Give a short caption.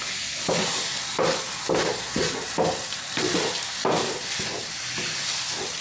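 Wooden spatula stirring thick, sticky glutinous rice cooked in coconut milk (biko) in a pan on the heat, over a faint steady sizzle.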